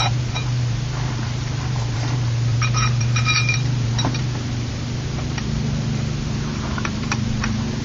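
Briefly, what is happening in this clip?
Metal parts of a Nemesis Arms Vanquish takedown rifle clinking and clicking as they are fitted together.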